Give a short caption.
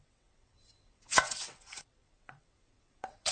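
Kitchen foley. A kitchen knife is drawn in quick strokes across a sharpening stone.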